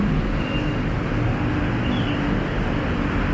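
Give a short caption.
Steady city street ambience: a low hum of road traffic.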